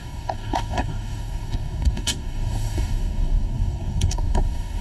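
A small precision screwdriver driving screws into the lid of a plastic project box: scattered clicks and light scrapes of the bit and the hands on the plastic. The sharpest click comes just under a second in.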